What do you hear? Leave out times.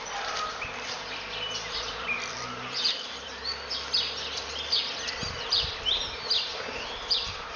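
Honeybees buzzing around an opened hive of a queenless colony that has turned to laying workers.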